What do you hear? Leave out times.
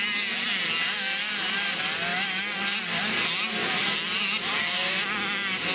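Motorcycle engines running and revving, their pitch rising and falling over a steady drone.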